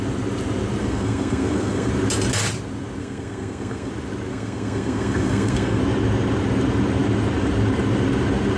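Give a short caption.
Steady mechanical hum of kitchen ventilation or the wok burner.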